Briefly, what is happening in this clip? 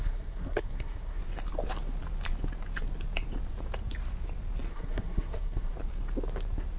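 Close-miked eating of soft cream cake with a metal spoon: scattered wet mouth clicks and spoon scrapes through the cream.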